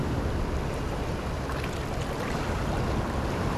Rocks and waves, Very hot weather, Traffic Sound
Zoom H6+ Rode NT4